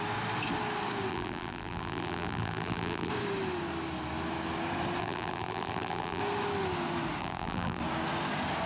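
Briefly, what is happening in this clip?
Lifted Toyota pickup's engine revving under load as the truck crawls up a rocky hill, its pitch rising and falling with the throttle.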